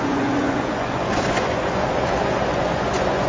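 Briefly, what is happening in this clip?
Vehicle engine and road noise heard from inside the cab while driving along a highway, the engine's pitch shifting several times as speed changes.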